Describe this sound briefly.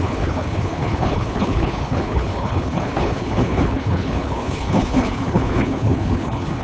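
Electric commuter trains passing close by along the line, one after another, with the steady sound of wheels running on the rails.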